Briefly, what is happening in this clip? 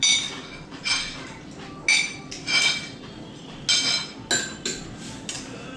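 Chopsticks and tableware clinking against ceramic bowls and plates during a meal.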